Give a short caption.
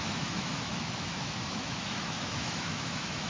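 Ocean waves breaking on the shore: a steady wash of surf.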